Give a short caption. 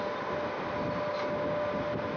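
Locomotive-hauled train moving through the station: a steady high whine at two pitches over a rumble, with scattered clicks of wheels on rail joints.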